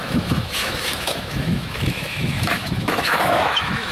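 Skateboard wheels rolling on concrete and a failed alpha flip attempt: the board clacks and scrapes on the pavement and the skater falls, a louder scraping stretch coming about three seconds in. Wind buffets the microphone throughout.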